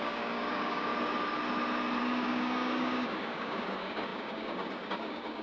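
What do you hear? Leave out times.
Mk2 Ford Escort rally car's 2.5-litre Millington Diamond engine, heard from inside the cabin, held at steady high revs flat out.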